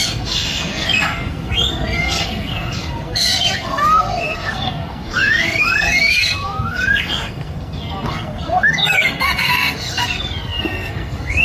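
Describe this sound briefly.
Many short, high chirping calls, repeated and overlapping throughout, each rising and falling in pitch.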